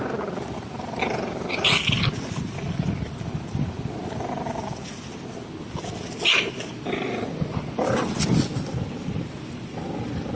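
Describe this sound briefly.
English bulldog puppies, seven weeks old, growling and grunting in short irregular bursts as they play-fight in grass.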